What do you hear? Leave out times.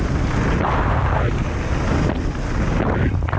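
Wind rushing over a helmet- or bike-mounted action camera's microphone during a fast mountain-bike descent on a dirt trail, with tyre noise and scattered knocks as the bike goes over bumps.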